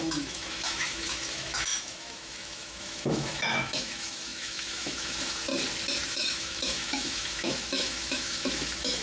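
Chopped garlic and onion sizzling in hot oil in a wok, stirred with a metal spoon that scrapes and clicks against the pan again and again, loudest about three and a half seconds in.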